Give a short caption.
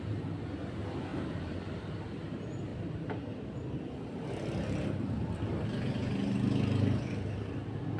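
Road traffic noise, a steady low rumble of passing vehicles.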